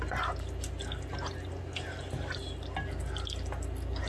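Elbow macaroni in a thick white cheese sauce being stirred with a silicone spatula in a saucepan: soft, scattered wet squelches and small clicks, over a low steady hum.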